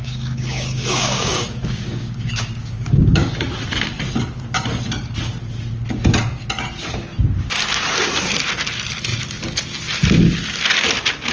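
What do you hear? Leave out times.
Green painter's tape being pulled off the roll and brown masking paper crinkling and rustling as it is laid and pressed down, with scattered sharp knocks, over a steady low hum.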